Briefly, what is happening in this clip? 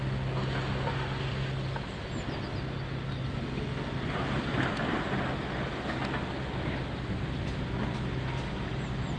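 Diesel engine of a working excavator running steadily at a constant low hum, with repeated metallic clanks and knocks from the machine.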